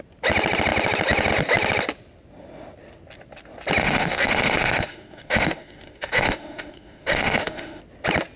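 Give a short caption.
Airsoft rifle firing.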